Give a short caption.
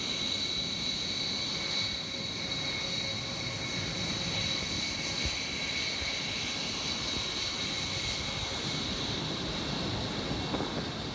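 Rockwell B-1B Lancer's General Electric F101 turbofan engines running as the bomber taxis past: a steady, loud rush with a high-pitched whine.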